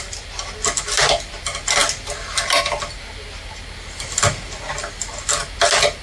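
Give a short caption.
Irregular light metallic clicks of a domestic knitting machine's latch needles being pushed and moved by hand along the needle bed, some coming in quick pairs or small clusters.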